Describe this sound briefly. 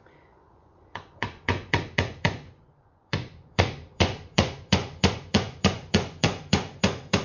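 Hammer driving a small nail into the side of an old wooden box. A short run of about six quick taps, a brief pause.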